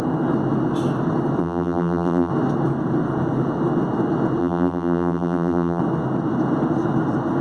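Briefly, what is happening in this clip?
Steady cabin noise inside a Boeing 737-800 airliner in flight: an even rush of airflow and engine noise, with a faint steady high whine and a few faint clicks.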